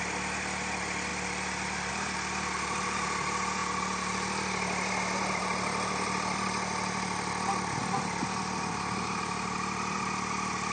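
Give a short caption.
2010 Triumph Street Triple's 675 cc inline three-cylinder engine idling steadily.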